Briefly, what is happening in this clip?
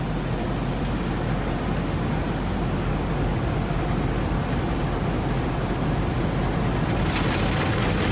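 Heard from inside the cabin of a Jeep SRT8 going through an automatic tunnel car wash, a steady low rumble from the car wash machinery and the idling engine.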